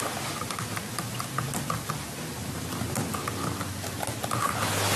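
Laptop keyboard being typed on: faint, uneven key clicks with a short pause in the middle.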